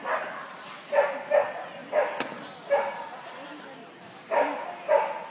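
A dog barking in short sharp bursts, about seven barks in irregular groups, with a single sharp click about two seconds in.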